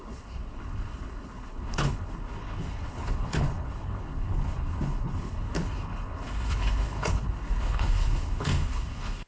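Metal leg frames of a Hi-Gear folding camping table being swung out and knocking into place: a series of about six sharp clicks and clacks, the loudest about two and three and a half seconds in, over a low rumble.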